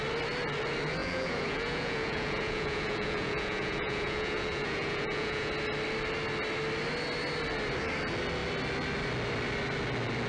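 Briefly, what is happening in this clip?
Syma X5C quadcopter's small electric motors and propellers running, heard close up from its onboard camera: a steady whine whose pitch wavers up and down as the throttle changes.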